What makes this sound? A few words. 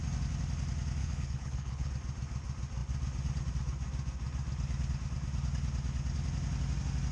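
motorcycle engine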